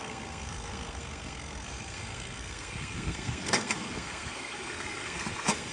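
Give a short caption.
Steady rumble and wind noise of a bicycle rolling along a path.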